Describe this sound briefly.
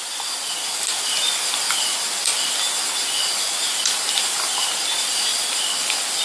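A kitten eating wet cat food from a ceramic bowl.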